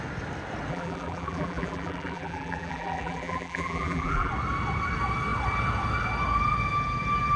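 Emergency vehicle siren: a slow wail gliding up and down, switching to a fast yelp about three and a half seconds in, then settling on a steady high tone near the end.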